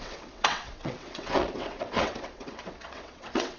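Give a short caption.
Plastic housing of a Mr. Cool mini-split indoor head unit knocking and clicking against its wall mounting plate as it is pushed and seated: a few scattered knocks.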